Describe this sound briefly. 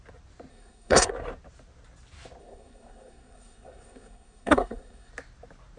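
Handling noise from working vinyl around a door panel's speaker hole: faint rustling.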